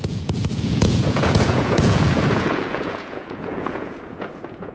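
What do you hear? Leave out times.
Large fireworks display: a dense, continuous volley of bangs and crackling that swells and fades.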